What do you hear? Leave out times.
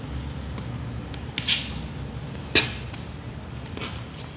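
Newborn kittens shifting and clambering on a cloth-lined cardboard box.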